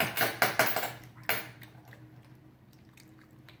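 Jelly beans being chewed close to the microphone: a quick run of short clicks and mouth noises in the first second and a half.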